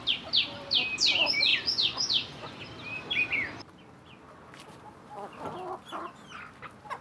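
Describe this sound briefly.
A flock of chickens clucking and calling while they peck at scattered feed, with runs of quick, high chirps.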